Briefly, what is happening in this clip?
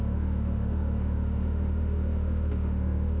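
Can-Am Maverick XRC 1000 side-by-side's V-twin engine running steadily at cruising speed.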